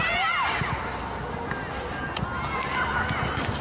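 Distant shouted voices on a football pitch in the first second, then open-air background with a few faint sharp knocks.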